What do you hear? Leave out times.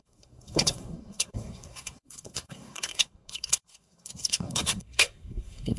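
A string of irregular hard clicks and clinks as porcelain stoneware tiles and edge trim are handled and set down on a concrete slab.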